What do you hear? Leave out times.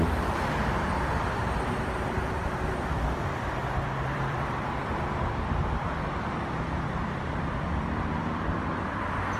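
Distant steady roar of an Airbus A330-243F freighter's Rolls-Royce Trent 700 jet engines climbing out overhead, mixed with road traffic.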